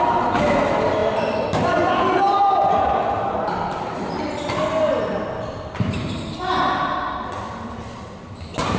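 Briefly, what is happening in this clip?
Badminton rallies in a large hall: sharp smacks of rackets striking the shuttlecock and footfalls on the court, with players' voices calling out between and during the points.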